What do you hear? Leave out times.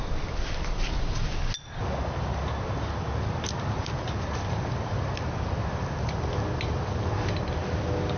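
Scattered small metallic clicks and ticks of galvanized wire mesh being handled and bent by hand to join old fence wire to a wooden gate, over a steady low outdoor rumble.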